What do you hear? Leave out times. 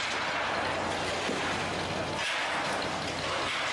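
Concrete rubble crashing and crumbling down from a silo under demolition, in three rushing surges, over the steady low running of a crawler crane's diesel engine.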